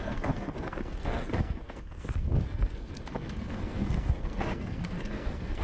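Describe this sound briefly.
Electric mountain bike riding fast down a dirt forest singletrack: the tyres rolling and crunching over dirt and leaves, with the bike rattling and knocking over bumps in a steady stream of short clacks.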